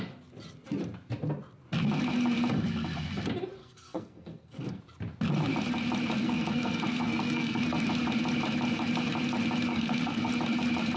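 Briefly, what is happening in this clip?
Servo-driven Techsew 2750 Pro cylinder-arm leather sewing machine stitching leather at a steady fast pace with a hum under the rapid needle strokes. It runs in long stretches broken by short stop-and-start bursts, as it stops to turn or reposition the leather.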